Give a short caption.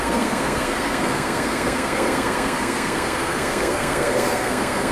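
Running sound inside a Tokyo Metro 03 series armature-chopper electric train car: a steady rumble of wheels and traction equipment with a faint steady tone above it, and a few light ticks.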